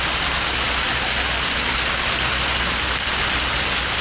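Steady splashing of falling water, likely from a public fountain, over a low, steady rumble.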